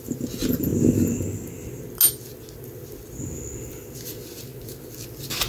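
Fingers handling a vintage Gruen wristwatch case while the case back is fitted: soft handling noise with small clicks, then one sharp click about one and a half seconds in, and a few light clicks near the end.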